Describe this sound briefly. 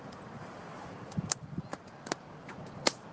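An 8-foot bullwhip cracked over and over: dozens of sharp cracks, some loud and some faint, sometimes coming in quick runs of two or three.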